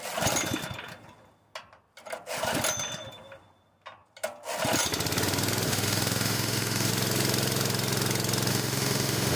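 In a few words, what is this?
small engine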